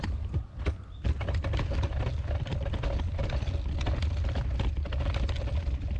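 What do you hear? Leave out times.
Footsteps of a person walking outdoors, a run of light steps over a steady low rumble.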